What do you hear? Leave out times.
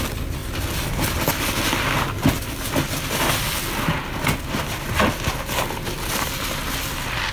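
A soap-soaked sponge squeezed and kneaded by hand in thick dish-detergent foam: wet squishing of foam and sponge in irregular strokes, with small clicks.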